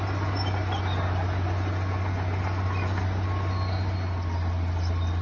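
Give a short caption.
Komatsu D65PX crawler dozer's diesel engine running steadily under work.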